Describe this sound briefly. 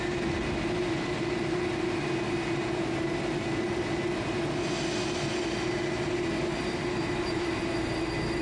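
Metro train of the 81-725/726/727 Baltiets type standing at the platform with a steady electrical hum.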